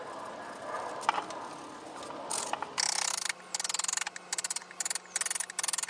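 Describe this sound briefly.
Pencil scratching across the wooden shovel blade, with two light knocks.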